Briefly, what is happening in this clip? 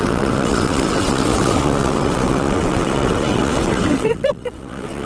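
Ocean surf breaking and washing up the beach, with wind buffeting the microphone, a steady wash of noise.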